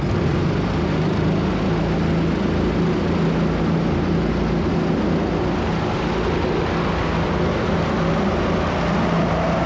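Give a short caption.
Onboard sound of a Sodi rental racing kart's engine at race pace, its note rising and falling with the throttle through the corners, over a rush of wind and road noise.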